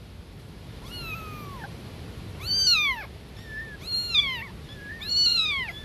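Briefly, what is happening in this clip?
Newborn kittens meowing loudly for their mother cat.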